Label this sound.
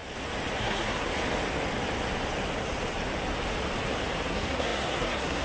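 surf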